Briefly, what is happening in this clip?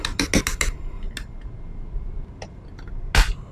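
Small plastic model-kit parts handled and worked close up.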